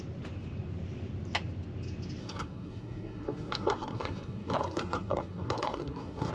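Irregular sharp clicks and crackles, a few at first and coming thick and fast from about halfway through.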